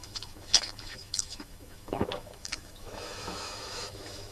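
Close-up eating sounds: chewing with short clicks and smacks from the mouth, while fingers mix rice on a plate.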